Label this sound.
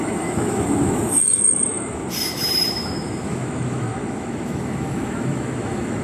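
tram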